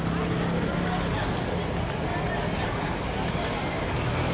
sitting in a salooncar, waiting, recorder at the window, smooth traffic, recorded with a zoom h2
Kampala, Uganda